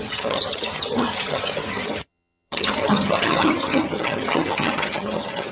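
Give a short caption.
Tap water running steadily into a sink, splashing.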